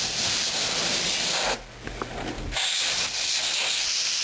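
Can of compressed air spraying dust out of a computer case in two long bursts: one of about a second and a half, a short pause, then another of nearly two seconds.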